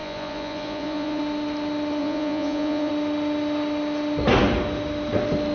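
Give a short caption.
Moving-floor drive of a One2Feed feed hopper running: a steady mechanical hum.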